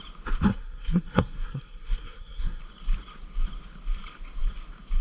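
Night insects, crickets, chirping in a steady high trill. A few soft knocks come in the first couple of seconds.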